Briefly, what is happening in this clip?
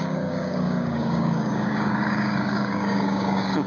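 Power boat's engine passing at speed on a fly-by.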